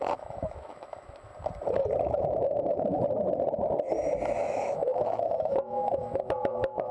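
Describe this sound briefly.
Underwater gurgling and hiss from a scuba diver's exhaled bubbles, heard through the water.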